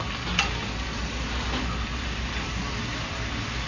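Sliced Korean zucchini (aehobak) sizzling steadily in a frying pan over high heat while it is stirred with wooden spoons, with one short knock of a spoon against the pan about half a second in.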